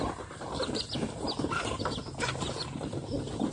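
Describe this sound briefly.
Free-range poultry feeding: many short, high chick peeps and scattered sharp clicks of pecking.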